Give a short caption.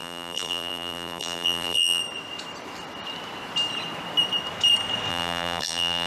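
Outdoor ambience: a high, steady chirping pulses throughout.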